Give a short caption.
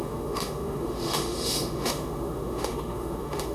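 A person biting and chewing broccoli stalks: scattered sharp crunches.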